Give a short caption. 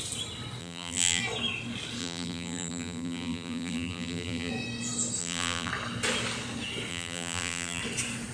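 A bird calling.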